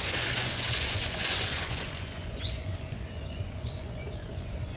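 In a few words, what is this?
plastic bag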